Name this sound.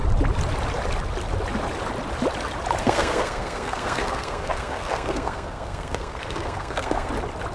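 lapping water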